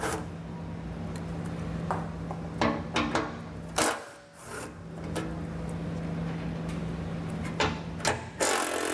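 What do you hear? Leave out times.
Cordless impact driver with a 13 mm socket on an extension, spinning heat-shield bolts out of a pickup's underbody.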